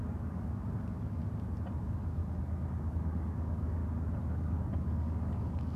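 BNSF GE ES44DC diesel-electric locomotives running, a steady low engine rumble that grows slowly louder as the train approaches.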